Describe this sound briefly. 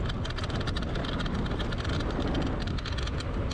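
Mountain bike being ridden over rough ground, with heavy wind buffeting the microphone.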